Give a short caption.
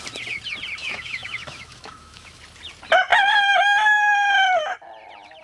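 A flock of six-week-old chicks cheeping steadily: many quick, high peeps.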